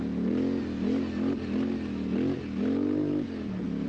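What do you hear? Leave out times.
ATV (quad bike) engine ridden hard off-road, its pitch rising and falling again and again as the throttle is opened and shut.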